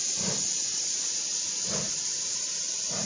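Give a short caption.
GWR Castle class four-cylinder 4-6-0 steam locomotive 5029 starting away.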